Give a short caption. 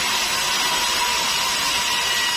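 Sawmill band saw running steadily while sawing hill meranti logs: a constant high whine over a steady hiss.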